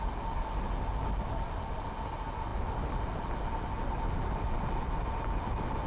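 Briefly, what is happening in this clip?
Wind buffeting the helmet-mounted microphone and road-bike tyres rolling on asphalt during a downhill descent, with a thin steady whine running through it.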